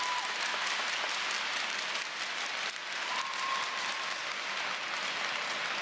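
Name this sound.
applause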